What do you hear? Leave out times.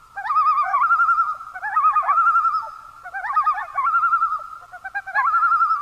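Common loon calling.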